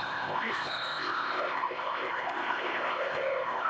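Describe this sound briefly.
Basketball bouncing on a hardwood gym floor during play, with a steady din of player and crowd voices throughout and scattered sharp knocks.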